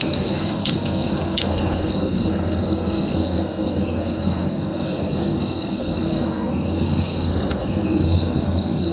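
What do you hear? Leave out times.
Crickets chirping steadily in a continuous high-pitched chorus.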